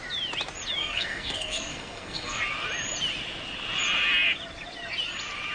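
Bush bird calls over quiet outdoor ambience: a run of short, sweeping whistled notes about twice a second, then a longer buzzing trill that stops about four and a half seconds in, with a shorter one near the end.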